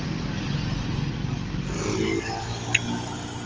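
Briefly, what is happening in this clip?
A medium-sized bus's engine running low and fading as the bus drives away round a bend.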